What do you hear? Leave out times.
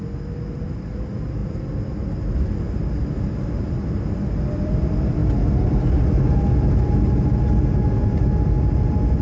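Jet airliner's engines spooling up to takeoff thrust, heard from inside the cabin.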